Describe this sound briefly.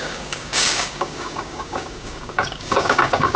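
Cordless drill-driver running in short, rapid bursts as it drives screws into a homemade belt sander's frame, with clicks and knocks of handling before and after.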